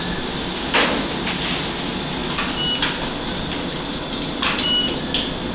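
Steady background hum of equipment and ventilation with a few short clicks and brief metallic clinks, the sound of instruments being handled.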